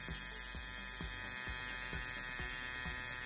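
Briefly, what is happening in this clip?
AC TIG welding arc on aluminium from a compact NST AC/DC 250FD inverter welder: a steady, even buzz held without a break.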